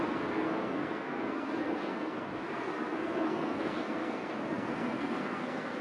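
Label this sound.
jet engine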